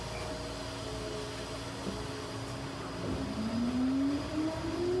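Tobu 9000-series electric train's traction motors and chopper control whining under power, with a steady hum. The whine starts rising steadily in pitch a little over halfway through as the train accelerates away, heard from on board.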